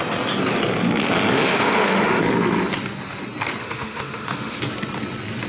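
Battery-powered toy truck's small electric motor whirring as it pulls wagons along wooden railway track. It swells loudest about a second in, then gives way to light clicks of wheels passing over the track joints.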